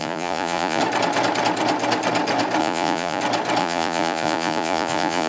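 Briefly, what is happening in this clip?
Baby Lock Triumph serger stitching a narrow cover stitch.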